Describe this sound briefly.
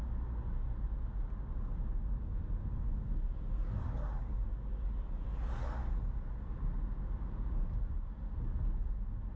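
Car driving along a highway: a steady low rumble of engine and tyre noise.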